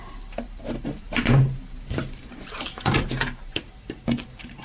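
Several sharp plastic clicks and knocks as multimeter test leads are handled and their plugs pushed into the meter's sockets.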